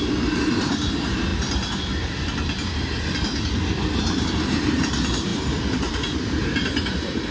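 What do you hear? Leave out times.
CSX coal train's hopper cars rolling past at close range: a steady rumble of wheels with clickety-clack over the rail joints.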